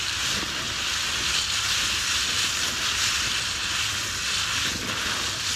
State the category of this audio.
Soundscapes > Nature